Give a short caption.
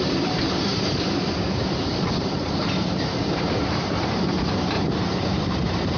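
Railway passenger carriages rolling past at close range on a curve.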